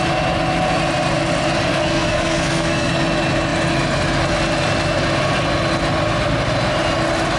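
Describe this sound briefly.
Claas Jaguar 950 self-propelled forage harvester chopping maize under load: a steady heavy engine drone with the held whine of the chopping drum and crop blower.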